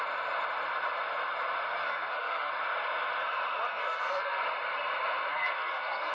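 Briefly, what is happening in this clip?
Steady hiss of static from a CB radio's speaker, even and unbroken with no voice coming through.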